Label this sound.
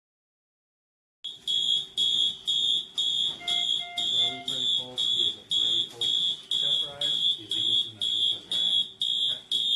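smoke alarm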